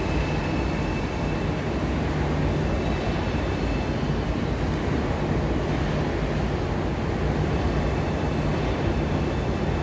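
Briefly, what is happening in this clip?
Renfe Cercanías electric commuter train humming at the platform: a steady low drone with faint high-pitched whines from its onboard equipment.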